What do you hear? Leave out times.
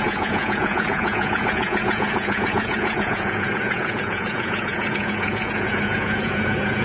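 Screw end drilling machines running together, a steady rapid mechanical clatter over a constant hum.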